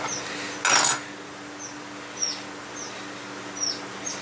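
Crimping pliers set down on a wooden workbench with a brief double clack about a second in. Faint short high chirps repeat throughout over a steady low hum.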